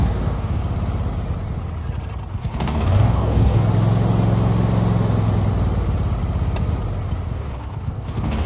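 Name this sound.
lawn mower engine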